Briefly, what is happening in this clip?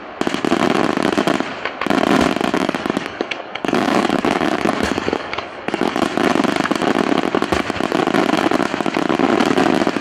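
Daytime fireworks barrage: a dense, rapid run of firecracker bangs.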